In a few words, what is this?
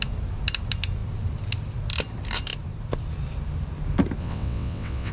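wire cutters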